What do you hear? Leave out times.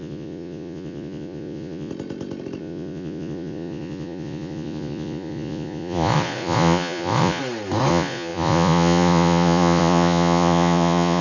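Aryantra 58cc two-stroke chainsaw engine running: it falls from high revs to a steady idle.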